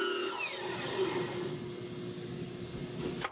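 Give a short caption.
Large circular saw ripping a 22½-degree bevel along a Sitka spruce mast stave, the motor running with a steady whine.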